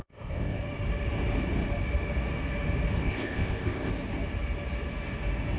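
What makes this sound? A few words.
metro train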